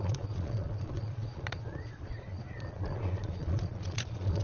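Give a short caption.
Wood fire crackling.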